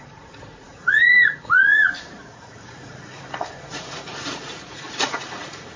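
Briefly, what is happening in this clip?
Newborn macaque crying.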